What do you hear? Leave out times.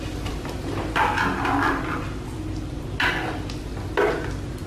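A wooden spatula and chopsticks clacking a few times against a non-stick frying pan as pieces of fried egg are lifted out. Under this, hot frying oil sizzles faintly.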